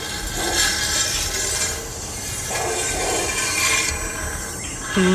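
A steady, loud rasping, scraping noise with slightly louder swells about once a second. About four and a half seconds in, a drawn-out, wavering voice-like sound comes in over it.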